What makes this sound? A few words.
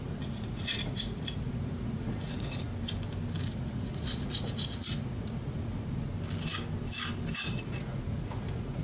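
knife scraping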